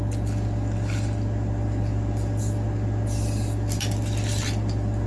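Sipping a drink through a straw from a glass mason jar: faint slurps and small mouth clicks, with one sharp click about four seconds in, over a steady low hum.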